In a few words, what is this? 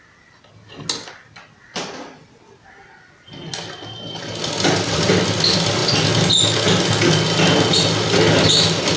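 sewing machine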